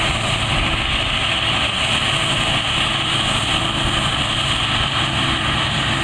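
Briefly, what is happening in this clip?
Claas Lexion 460 combine harvester running steadily while harvesting grain: a constant engine drone under a dense mechanical hiss.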